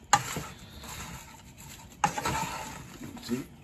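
Wooden spatula stirring shrimp and onions in a nonstick frying pan, knocking sharply against the pan twice, near the start and again about two seconds in, with scraping and clattering in between.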